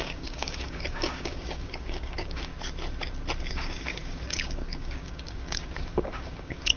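Close-miked eating of fried chicken glazed in sticky sweet and sour sauce: the crispy coating crunching and crackling irregularly as it is torn apart, bitten and chewed.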